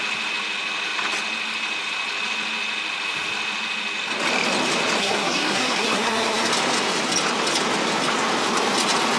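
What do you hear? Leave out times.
Tractor engine idling steadily.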